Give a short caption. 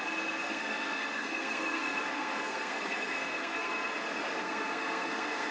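EST Ticino ET BM 520 engine lathe running, its spindle and gearbox giving a steady mechanical whine with several held tones over a whirring hum.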